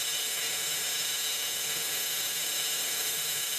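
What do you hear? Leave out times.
Aluminum intake tube clinking and knocking against a steel fixture table as it is handled, the knocks ringing briefly. After a short silence.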